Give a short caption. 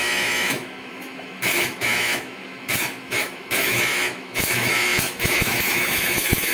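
Arc welder tack-welding a steel tube frame.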